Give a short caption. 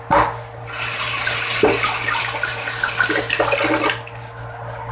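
A few sharp knocks of dishes on a kitchen counter.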